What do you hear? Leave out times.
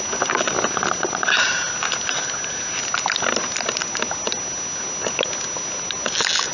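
Underwater hull scrubbing heard through an underwater camera.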